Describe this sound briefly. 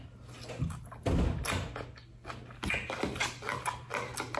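Close-miked sounds of handling and eating a messy sandwich.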